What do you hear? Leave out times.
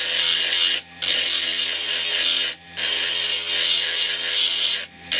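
Electric bench grinder: the motor first spins the wheel freely with a steady hum.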